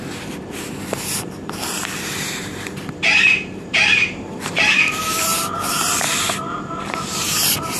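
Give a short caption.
A folded paper strip rubbed back and forth along a Brother colour laser toner cartridge's developer roller, spreading the toner evenly and pushing stuck debris aside: a series of short scraping swishes and a few light clicks.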